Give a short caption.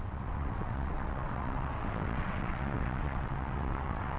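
Car driving through city traffic: steady low road and engine rumble.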